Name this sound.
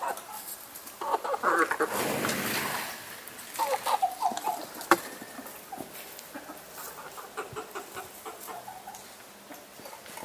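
tea leaves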